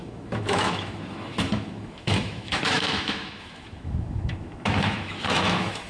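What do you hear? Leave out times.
A glass refrigerator shelf and its plastic frame handled and wiped on a stone countertop: a series of separate knocks and sliding scrapes.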